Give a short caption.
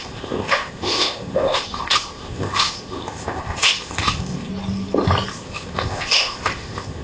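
Close-up mukbang eating sounds: wet chewing, lip smacks and mouth clicks, irregular and frequent, as a man eats spicy mutton curry and rice by hand.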